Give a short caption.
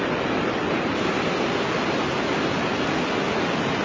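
Steady rushing of flowing water, an even hiss without a break.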